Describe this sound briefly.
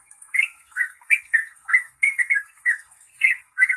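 Yellow-vented bulbul singing.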